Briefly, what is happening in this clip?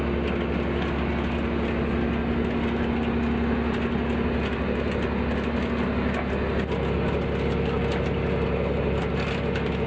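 Fishing cutter's trawl winch running with its drum winding the wire warp, a steady mechanical drone over the boat's engine hum, with light clicks and rattles from the wire and gear.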